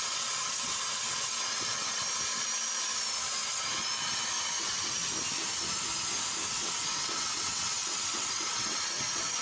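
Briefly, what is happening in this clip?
Bench grinder wheel grinding a hand-held tool bit: a steady high hiss with a thin whining tone that rises and falls as the bit is pressed and moved against the wheel.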